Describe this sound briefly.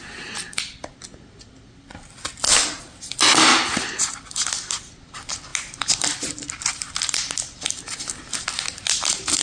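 Plastic shrink-wrap being torn and crinkled off a new boxed deck of cards.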